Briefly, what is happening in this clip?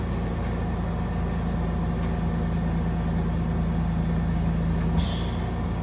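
Steady low mechanical hum with a single droning tone, broken by three short hissing bursts.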